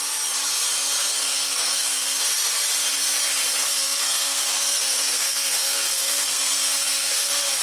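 Cordless drill with a paddle attachment running steadily, stirring quick-set thin-set mortar in a small plastic bucket. The motor holds one even pitch under a bright hiss from the paddle churning the mix.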